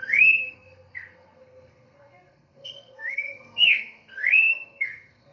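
Caged Horsfield's babbler (pelanduk semak) singing clear whistled notes that slide up and down. They come in two phrases: three notes at the start, then a longer run of five or six notes from about two and a half seconds in.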